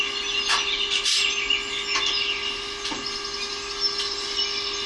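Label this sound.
room tone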